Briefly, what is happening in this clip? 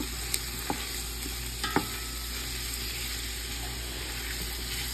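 Sliced red onions start sizzling in hot oil in a stainless steel pot.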